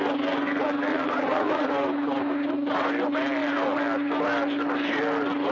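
CB radio speaker receiving skip: a steady low heterodyne tone under several garbled, overlapping voices from distant stations, all coming through the band conditions at once.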